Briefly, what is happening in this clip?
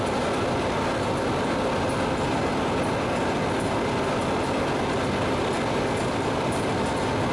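An ET2M electric multiple unit running along the line, heard on board: a steady rumble and rattle of wheels on the rails.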